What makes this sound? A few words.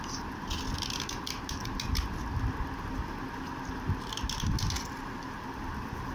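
slate scraping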